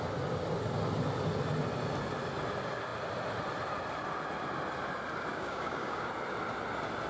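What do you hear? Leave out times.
Freight train passing behind a red electric locomotive.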